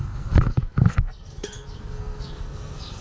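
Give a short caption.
Handling noise from a stainless steel exhaust header being lifted and wiped with a cloth.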